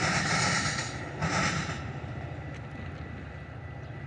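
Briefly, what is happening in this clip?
Metra bilevel commuter train passing slowly.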